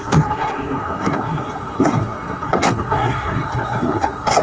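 Hard plastic parts being handled: a few sharp separate clicks and knocks as a blue-rimmed plastic strainer is lifted out of a knapsack mist duster's plastic tank.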